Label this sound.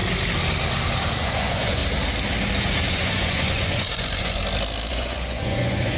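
tractor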